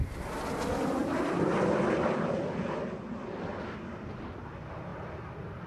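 Eurofighter Typhoon's twin EJ200 turbofan jet engines on landing approach, swelling to a peak about one and a half seconds in as the jet comes close, then easing to a steadier, lower sound.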